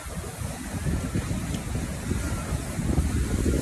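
Wind buffeting the microphone in an uneven low rumble that grows about a second in, over the wash of lake waves on a rocky shore.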